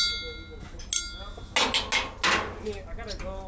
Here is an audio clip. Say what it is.
Sound effects > Objects / House appliances
Junkyard Foley and FX Percs (Metal, Clanks, Scrapes, Bangs, Scrap, and Machines) 89
waste, rubbish, Bash, Perc, Smash, FX